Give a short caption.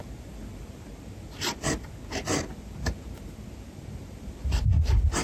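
Graf von Faber-Castell Classic fountain pen nib scratching across paper in short strokes as letters are written.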